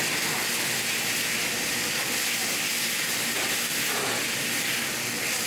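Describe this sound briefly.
Chicken strips and sliced onions sizzling in a frying pan, a steady hiss, while a wooden spatula stirs and scrapes them now and then.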